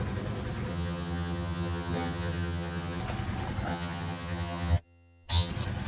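A steady low rumble, then, after a brief dropout about five seconds in, a baby macaque screaming in loud, shrill, wavering squeals.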